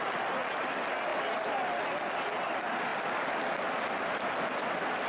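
Football stadium crowd cheering and applauding a goal: a loud, steady wash of many voices and clapping.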